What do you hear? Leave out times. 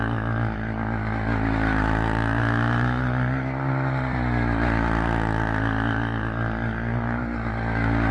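Small motorcycle engine running at steady, sustained throttle, its pitch wavering slightly, as the rear wheel spins in the dirt in a standing burnout.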